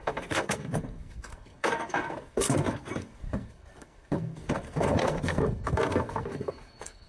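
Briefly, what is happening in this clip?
Irregular knocks, thuds and clattering from rummaging through a rubbish bin and handling its contents.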